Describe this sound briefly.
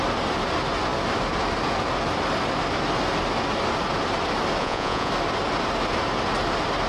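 Steady rushing noise of air streaming past a Boeing 737-400's flight deck in a fast descent at around 280 knots, even throughout.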